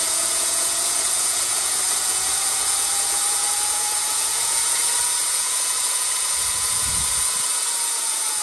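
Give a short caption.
Electric pit bike's hub-free chain-drive motor, a 48-volt E&C upgrade kit on a Razor MX, winding up in a run-up.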